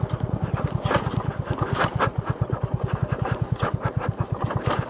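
Motorcycle engine running with an even, rapid pulse while being ridden over an unpaved mountain track, with a few sharp clatters from the rough surface about a second in, around two seconds in and near the end.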